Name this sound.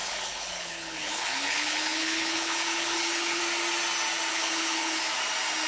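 router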